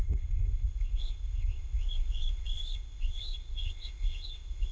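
Bald eagle calling: a run of quick, high, chirping notes repeated several times a second, starting about a second in. A low rumble is loudest in the first second.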